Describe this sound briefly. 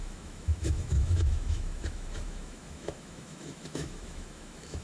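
Knife slicing limes into thin rounds on a plastic cutting board: irregular soft taps and clicks as the blade cuts through each slice and meets the board, with some low dull thumps.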